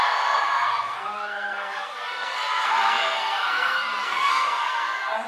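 A crowd of fans screaming and cheering, many high voices at once, swelling and easing a few times.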